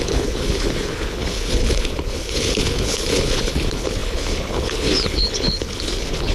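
Footsteps and rustling through dry moorland grass and heather, with scattered small crackles and clicks.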